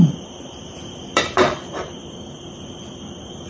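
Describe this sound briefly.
Three sharp clinks of an eating utensil against a ceramic plate.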